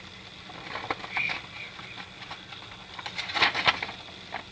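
A paper instruction leaflet rustling and crinkling as it is handled and unfolded: short rustles about a second in and a louder cluster about three and a half seconds in.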